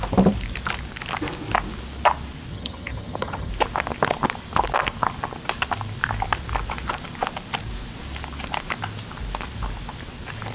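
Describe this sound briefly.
Wet squishing and crackling of soap foam as a hand squeezes and kneads a soapy washcloth in a pan of sudsy water, with many small pops and squelches.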